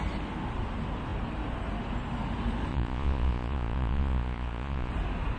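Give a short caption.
City street traffic noise: a steady low rumble of engines and tyres.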